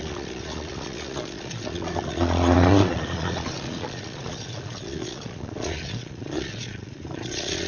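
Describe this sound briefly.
Single-cylinder enduro motorcycle engines (a Hawk DLX 250 and a Kawasaki KLR 650) running as the bikes ride along a dirt and gravel track.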